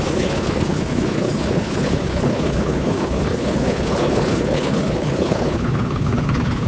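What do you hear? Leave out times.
A B-17's Wright R-1820 Cyclone nine-cylinder radial engines running, heard from inside the fuselage as a loud, steady, throbbing propeller drone.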